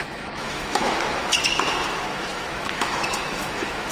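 Tennis ball being struck by rackets and bouncing on an indoor hard court: a string of sharp pops about a second apart over the hush of a quiet arena crowd.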